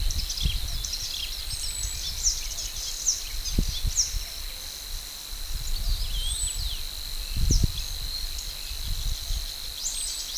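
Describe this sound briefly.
Several songbirds singing and chirping in a spring meadow, over low gusting rumbles of wind on the microphone.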